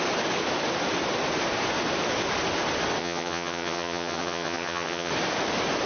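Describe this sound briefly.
Fountain water splashing.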